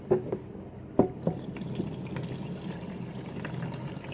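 A few knocks of things being handled, the sharpest just after a second in, then water poured steadily from a glass carafe into the top reservoir of a Bunn pour-over coffee maker.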